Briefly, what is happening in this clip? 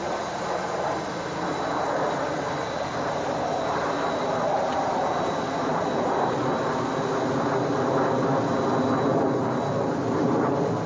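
Diesel engine of an Ingersoll Rand CM470 crawler drill rig running.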